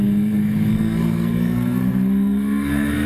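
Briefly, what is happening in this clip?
Triumph sport bike's engine running hard on track.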